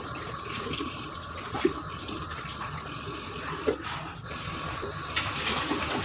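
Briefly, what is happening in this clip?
Bathroom sink tap running steadily, water splashing into the basin, with a few small knocks.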